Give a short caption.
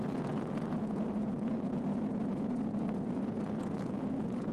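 Wind rushing over the microphone and tyre roar on asphalt during a fast downhill bicycle ride: a loud, steady rushing with a low hum underneath.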